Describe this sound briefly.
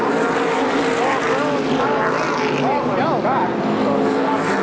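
A pack of SK Modified race cars with small-block V8s running at racing speed around a short oval, heard from trackside: a steady, loud blend of engines whose pitch keeps rising and falling as the cars pass and go through the turns.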